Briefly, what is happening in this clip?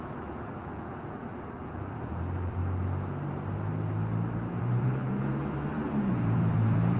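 Road traffic noise: a steady wash of passing-traffic sound.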